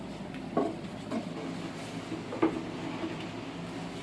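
Wooden knocks as beehive boxes, frames and a hive drawer are handled: three short clunks, about a second in, a moment later and past the middle, over a steady low hum.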